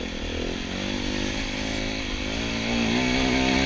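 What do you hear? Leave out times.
Enduro motorcycle engine revving hard over rough ground, its pitch rising and falling with the throttle.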